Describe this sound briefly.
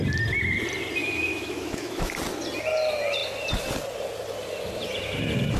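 Wild birds chirping and calling in short, varied high phrases.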